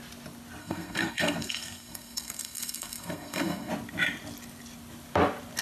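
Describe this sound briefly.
Metal hand-lever juicer press being worked on pineapple and ginger: scattered clacks and knocks of the lever and metal cup.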